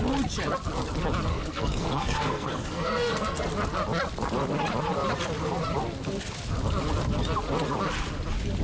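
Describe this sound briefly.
A flock of Canada geese honking and calling in a dense, overlapping chorus.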